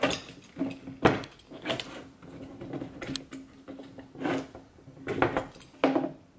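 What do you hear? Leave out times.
Hands working carbon-fibre vinyl wrap onto a plastic center console trim piece on a wooden bench: rubbing and crinkling of the film and irregular knocks and clicks of the plastic part against the wood, over a steady hum.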